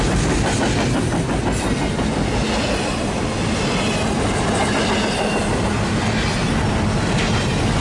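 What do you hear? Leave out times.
Double-stack intermodal freight train's well cars rolling past close by, steel wheels clicking steadily over the rail joints. Short high wavering squeals from the wheels come and go throughout.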